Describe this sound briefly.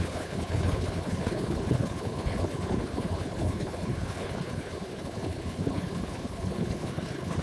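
Rice combine harvester's engine running steadily as a low, even drone.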